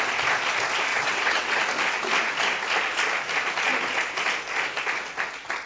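Applause from a roomful of people, many hands clapping together, dying away near the end.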